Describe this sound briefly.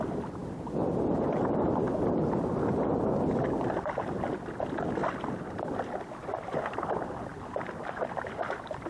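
Water splashing against the side of a kayak as a hooked queenfish thrashes at the surface.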